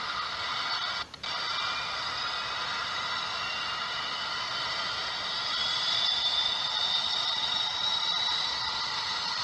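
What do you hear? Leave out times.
Recorded jet engine sound played through the small speaker of a Make Them Move sound-and-light module in a scale model jet.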